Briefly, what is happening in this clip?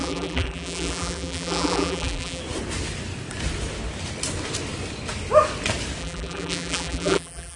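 Forest sounds: a dog rustling through leaf litter and undergrowth.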